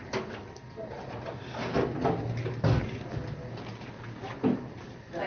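Light knocks and clicks of dental instruments and an impression tray being handled at the chair, a few scattered strokes, the loudest about two and a half seconds in.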